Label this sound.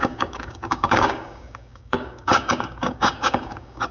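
pliers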